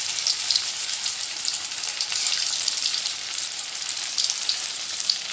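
Potato snack deep-frying in hot oil in a steel kadai on high flame: a steady sizzle with scattered crackling pops.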